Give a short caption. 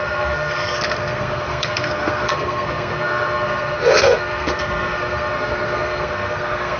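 Close-miked eating and handling sounds: scattered sharp clicks and taps.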